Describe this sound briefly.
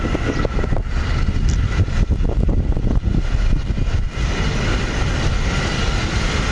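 Wheelchair rolling fast downhill on pavement: a steady rumble of the wheels and wind rushing over the phone's microphone, with scattered knocks from bumps in the road.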